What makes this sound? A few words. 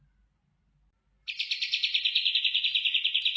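songbird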